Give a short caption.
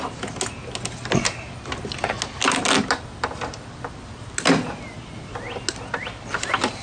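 Scattered clicks, taps and rattles of a mower's wiring and plastic motor housing being handled as a wire and its plastic connector are pulled loose.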